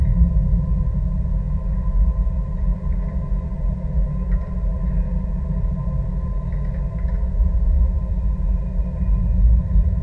Las Palmas, Gran Canaria, support wire
contact microphones on bus station's support wire